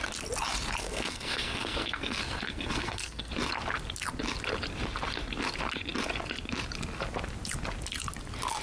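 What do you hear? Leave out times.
Biting into and chewing a McDonald's raspberry cream cheese pie with a very crispy crust: a continuous run of crisp crunches and crackles.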